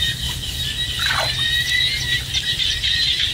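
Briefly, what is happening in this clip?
A steady chorus of small calling animals in the rice field: a fast, high-pitched pulsing that carries on without a break.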